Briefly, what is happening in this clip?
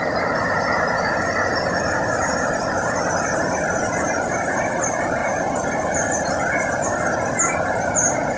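Steady rushing of a waterfall heard across a gorge, with faint high chirping over it.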